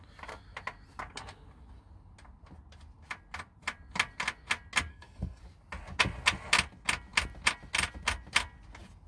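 A series of sharp clicks and taps, a few a second and bunched in clusters, from hard plastic and metal parts being handled and clicked into the floor rail as the side piece of a rear pull-out drawer and its threaded rail fixings are fitted.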